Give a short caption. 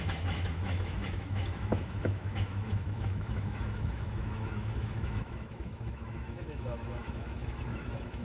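Foden steam wagon running slowly on the road, a steady low mechanical rumble with a quick regular engine beat, heard from onboard behind the cab.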